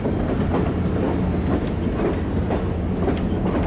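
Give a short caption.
Passenger cars of a steam-hauled train rolling past, wheels clicking over the rail joints.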